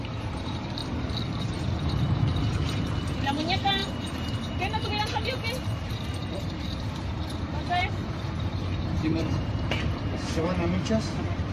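Street background with a steady low rumble of traffic, a few short wavering chirp-like calls and faint voices.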